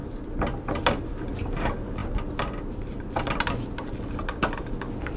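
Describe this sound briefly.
Cookware and utensils being handled at a frying pan.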